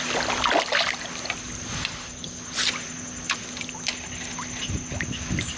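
Water sloshing and dripping around a kayak hull and a paddle blade resting on the surface, with scattered small splashes and clicks.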